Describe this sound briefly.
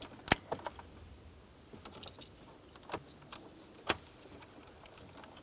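Plastic wiring-harness connectors being handled and plugged in behind a truck dash, heard as faint rustling and scattered small clicks.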